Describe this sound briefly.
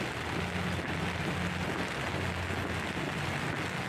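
Light rain pattering on a tent canopy, a steady hiss dotted with scattered drop ticks that grows gradually heavier and louder.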